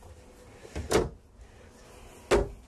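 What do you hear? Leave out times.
Wooden clothes-hamper cabinet door being opened and shut.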